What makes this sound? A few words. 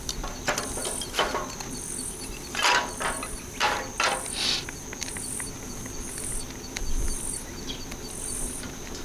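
insects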